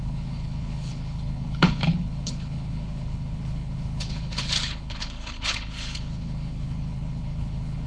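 Two light knocks about one and a half seconds in as a clock insert is set down on a figured-maple block, then soft paper rustling as a paper template is laid over it, all over a steady low hum.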